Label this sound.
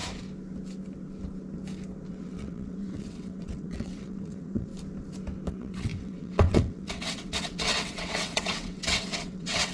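breadcrumbs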